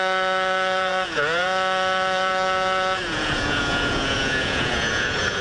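MBK 40T Doppler's 50cc two-stroke single-cylinder moped engine running at steady high revs. It dips and recovers about one and a half seconds in, then drops to lower revs about three seconds in as the throttle eases, with road and wind noise. The rider puts the wavering revs down to a tired spring in the variator drive.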